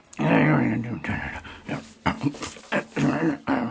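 A man's wordless vocal sounds in several bursts, pitch sliding up and down, with a few sharp mouth clicks between them.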